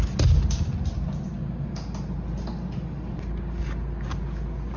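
A metal rocker arm assembly set down with a thump on a cardboard-covered workbench about half a second in, followed by faint clicks of rocker arms and washers being handled, over a steady low hum.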